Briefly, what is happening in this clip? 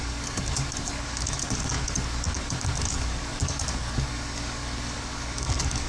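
Computer keyboard typing: runs of quick keystrokes broken by short pauses.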